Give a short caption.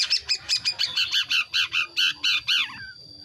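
Young long-tailed shrike (cendet), about five months old, giving fast runs of short, harsh chattering notes (ngriwik) in its natural, untutored voice while it is still learning to sing.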